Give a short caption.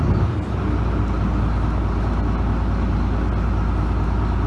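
Lobster boat's inboard diesel engine running at low speed while docking.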